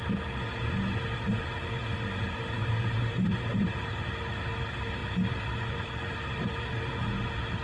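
Voron 3D printer running a print: a steady hum of fans and motors, with several short, louder low buzzes at uneven intervals as the toolhead moves.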